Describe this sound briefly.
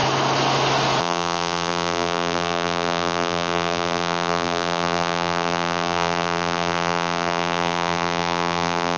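Cabin noise of a light helicopter in cruise flight: a steady engine and rotor drone with a constant low hum.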